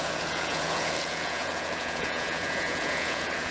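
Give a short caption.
Crop-spraying helicopter sitting on its nurse truck with the engine and rotor running, a steady high whine over a low drone while it is reloaded.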